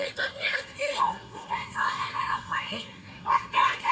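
High-pitched raised voice of a street-play performer crying out in long, wavering calls, without clear words.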